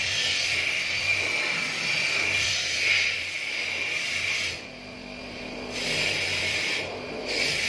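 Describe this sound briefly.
Bench grinder running with its spinning wheel pressed against a chrome motorcycle mudguard: a steady, high grinding hiss of metal being polished and stripped of rust.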